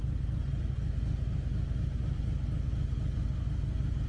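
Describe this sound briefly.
Harley-Davidson Electra Glide Classic's V-twin engine running steadily with a fast, even low pulse. It has only just been got running and is not yet warmed up, with the carburettor still to be adjusted.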